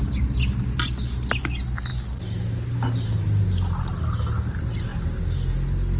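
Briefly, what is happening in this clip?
Small birds chirping in quick, short calls throughout, over a steady low rumble.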